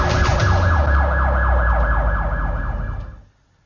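Emergency siren in a fast yelp, a falling sweep repeating about four times a second over a low rumble, fading out near the end.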